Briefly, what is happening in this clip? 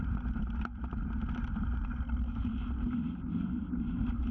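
Steady wind rush over a mountain bike's handlebar camera during a fast descent on a dirt trail, with the bike rattling and knocking over bumps in the ground throughout.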